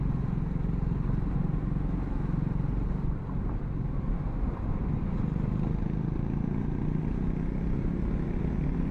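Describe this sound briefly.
Triumph Scrambler 400 X's single-cylinder engine running steadily at cruising speed, heard from the rider's seat, with wind and road noise rushing past the microphone.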